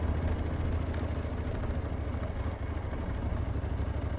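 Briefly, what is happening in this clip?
Honda NC750X DCT motorcycle's parallel-twin engine running steadily while riding on a dirt road, a low even pulse under a steady hiss.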